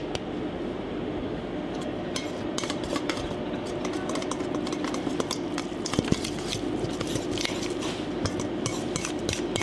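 Metal spoon scraping and clinking against a stainless steel mixing bowl in quick irregular strokes as chopped raw beef tartare is stirred with its seasonings, over a steady low hum.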